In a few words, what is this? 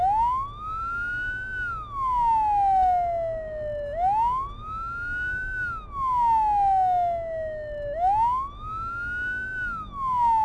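siren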